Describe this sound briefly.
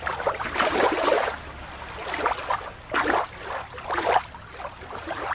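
Water splashing and sloshing in short, irregular bursts.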